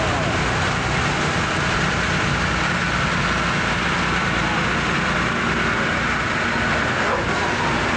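Engines of vintage fire trucks driving past one after another at parade pace, a steady hum, with the last of a siren winding down in pitch at the start. Near the end a dog barks several times.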